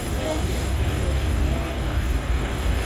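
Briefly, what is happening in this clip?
City street ambience: a steady low rumble of traffic and vehicle engines, with brief snatches of passers-by talking.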